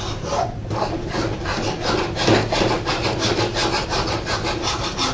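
A spatula scraping and stirring food around a metal kadhai in rapid, repeated strokes.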